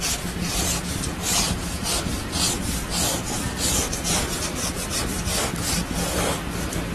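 Red drawing pencil scratching faint strokes across rough, textured paper, a couple of strokes a second, over a faint steady low hum.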